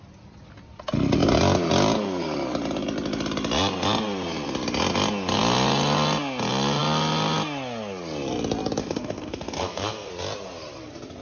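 A 30cc two-stroke chainsaw pull-started for a demonstration. It catches about one and a half seconds in and is revved up and down several times with the throttle, dropping back toward idle between blips.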